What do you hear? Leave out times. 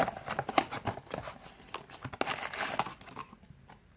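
A small cardboard blind box being torn open by hand and its black foil bag pulled out and crinkled.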